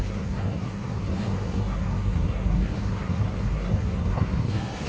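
Catamaran yacht under way at sea: a steady engine hum with wind on the microphone and rushing water. The hum cuts off abruptly near the end.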